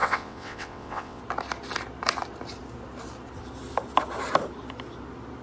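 Small plastic cosmetic containers handled on a desk: a cream jar and a lip balm tube being picked up and set down, giving a series of light clicks, taps and rubs. One cluster comes at the start, scattered ones follow over the next two seconds, and another cluster comes about three and a half seconds in.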